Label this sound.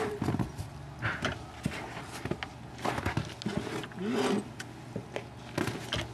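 dog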